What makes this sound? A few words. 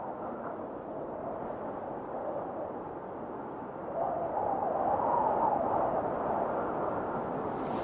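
rumble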